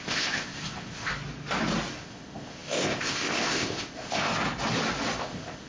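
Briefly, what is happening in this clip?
A shipping box being opened and unpacked by hand: irregular rustling, crinkling and scraping of packaging.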